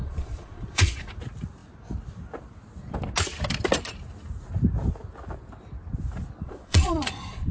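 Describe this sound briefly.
Sledgehammer blows smashing junk on bare ground.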